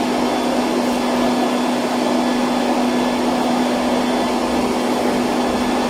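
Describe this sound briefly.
Silvercrest robot vacuum cleaner running steadily as it sweeps a laminate floor: a constant motor hum with a low steady whine.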